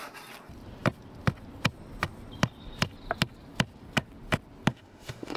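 Mallet striking packing inside a precast concrete EV block to bring it level, a steady run of sharp blows at about two to three a second, starting about a second in.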